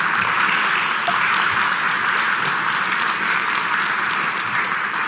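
Audience applauding: many hands clapping at a steady level, easing slightly near the end.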